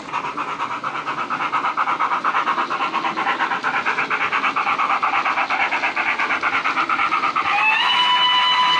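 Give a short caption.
Steam-locomotive chuffing from the ESU LokSound 5 sound decoder in a model LSWR Adams O2 tank engine, played through its bass-enhanced speaker.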